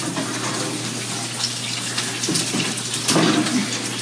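Hot roasting pan of lamb sizzling with a steady hiss, with a few light knocks and one loud metal clank near the end as cookware is set down.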